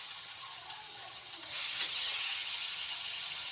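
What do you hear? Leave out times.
Marinated chicken steaks sizzling on a hot cast iron grill pan, with metal tongs clicking and scraping against the pan as the pieces are turned.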